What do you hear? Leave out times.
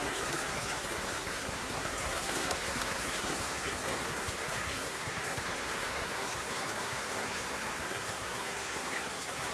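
Steady rushing outdoor background noise.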